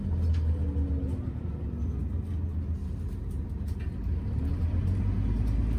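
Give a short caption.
Scania OmniCity city bus running, heard inside the passenger cabin, dominated by the drone of its loud engine cooling fan, which all but covers the engine.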